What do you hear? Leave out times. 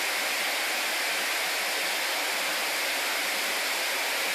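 Steam rushing through a power plant's piping during a steam blow, the line being blown clean at high velocity: a loud, steady hiss that does not change.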